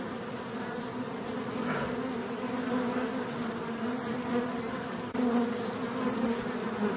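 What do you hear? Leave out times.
Many honey bees buzzing together on comb, a steady, even hum of wingbeats.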